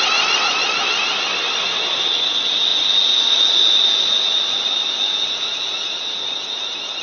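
ScotRail Class 380 Siemens Desiro electric multiple unit pulling out of the station and running past. A steady high electric whine sits over wheel and rail noise, easing slightly toward the end.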